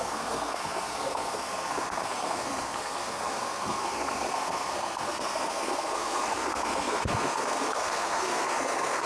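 Mountain stream babbling over rocks, a steady rush that grows slowly louder. A single sharp knock about three-quarters of the way through.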